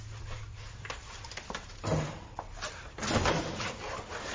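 Stiff, plastic-coated fabric cage liner rustling and flapping as it is unfolded and handled, in irregular noisy bursts with scattered knocks, heaviest in the second half.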